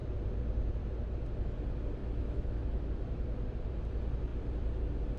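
Steady low drone of running rooftop HVAC machinery, with faint hum tones under an even rumble.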